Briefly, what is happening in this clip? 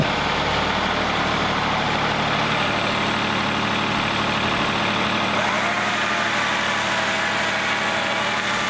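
Wood-Mizer LT40 Wide hydraulic sawmill running under load, its engine drone loud and even as the band blade cuts the log.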